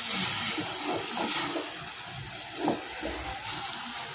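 Hot banana-flower kuzhambu (tamarind gravy) hissing after water has been poured in, the hiss fading over the seconds, while a ladle stirs through the gravy with two brief louder splashes, one at the start and one about one and a half seconds in.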